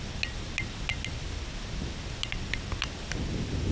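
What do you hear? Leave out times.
First raindrops ticking against a GoPro's waterproof housing: about a dozen sharp, irregular clicks over a faint low rumble.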